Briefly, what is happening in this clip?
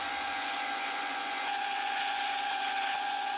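A few faint clicks.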